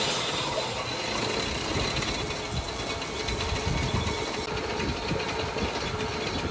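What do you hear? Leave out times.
Metal lathe running while a single-point tool cuts the external thread on a steel truck axle spindle.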